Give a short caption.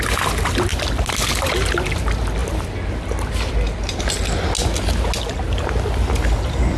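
River water sloshing and splashing in several short bursts.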